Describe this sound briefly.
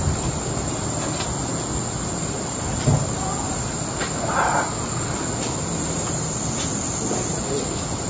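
Steady high-pitched drone of insects, unbroken throughout.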